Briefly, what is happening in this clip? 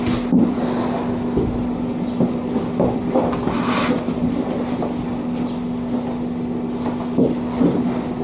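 Wooden paddle stirring thick bread batter in a large aluminium pot, with a few knocks of the paddle against the pot.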